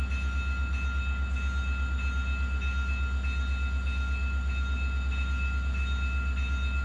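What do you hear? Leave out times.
CN diesel freight locomotive approaching slowly.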